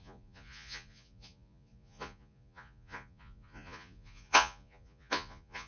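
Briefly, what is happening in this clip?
Plastic Blu-ray case and discs being handled and packed up.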